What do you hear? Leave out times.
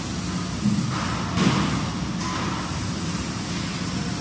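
Steady machinery noise: a low hum under a constant hiss, swelling into louder rushes of hiss a few times.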